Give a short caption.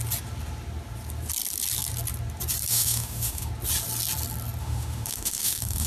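Long natural fingernails scratching a shopping bag in quick, irregular runs of strokes, over a steady low hum.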